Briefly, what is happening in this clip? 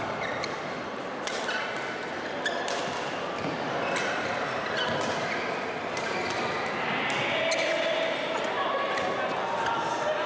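Badminton rackets striking shuttlecocks, a string of sharp, irregular hits through the rallies, over the chatter of many voices in a large, echoing hall.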